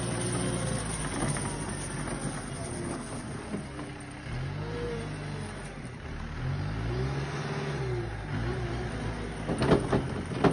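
Wheel loader's diesel engine running, revving up and down several times as the snow-plow loader manoeuvres, with a few sharp knocks near the end.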